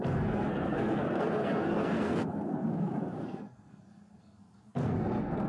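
Shell explosions: a sudden loud blast about half a second in and another about four and a half seconds in, each followed by a long, noisy rumble.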